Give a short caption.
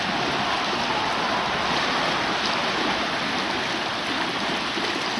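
Small lake waves washing and lapping on a rocky shore: a steady, even wash of water noise that starts just after a brief moment of silence.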